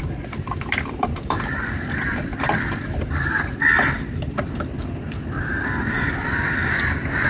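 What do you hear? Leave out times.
Labrador puppy gnawing a dental chew stick on a tiled floor, with scattered sharp clicks of teeth on the stick.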